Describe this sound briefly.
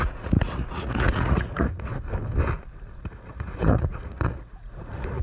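Water gurgling and rushing over an action camera held by a swimmer, with the churn of swim strokes.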